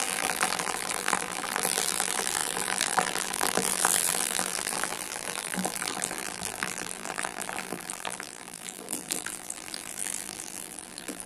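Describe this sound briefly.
Batter-coated needlefish deep-frying in hot oil.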